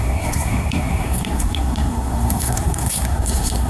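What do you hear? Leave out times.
Eggshells being cracked and peeled by hand.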